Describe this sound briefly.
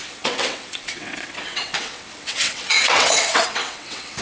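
Chef's knife cutting lemons on a plastic cutting board.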